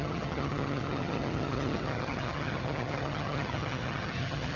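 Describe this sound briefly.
Single-cylinder sport motorcycle engine running while ridden, its note climbing and dropping back again and again as the rider works the throttle and gears, under a steady rush of noise.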